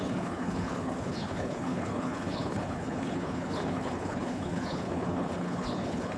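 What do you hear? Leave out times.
A 189 series electric train standing at a platform with its equipment running: a steady low, multi-tone hum.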